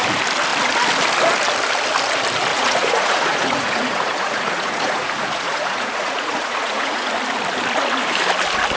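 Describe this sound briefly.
Shallow spring-fed brook running over stones: a steady babbling, trickling flow of water.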